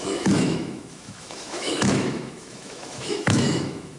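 A karateka's bare feet landing and stamping on a wooden floor, with the cotton gi snapping, as kata techniques are executed. There are three heavy thuds about a second and a half apart, each with a sharp snap and a brief echo off the hall.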